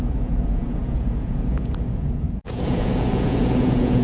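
Car driving through a road tunnel, heard from inside the cabin: a steady low rumble of engine and tyres. It cuts out for an instant about two and a half seconds in and comes back with more tyre hiss.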